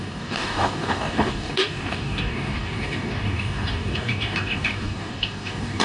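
Light clicks and taps of hands handling a plastic drink bottle and a crisp packet on a bed, the sharpest about one and a half seconds in. There is a brief loud rustle near the end.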